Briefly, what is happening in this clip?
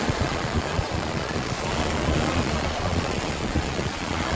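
Wind-driven waves lapping and breaking on a rocky lake shore, with wind buffeting the microphone in a steady low rumble.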